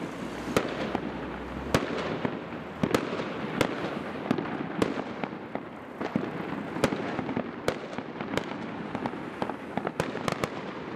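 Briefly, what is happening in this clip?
New Year's fireworks and firecrackers going off without a break.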